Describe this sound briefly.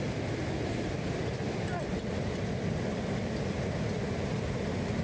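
A swollen, muddy river rushing steadily, a dense unbroken noise.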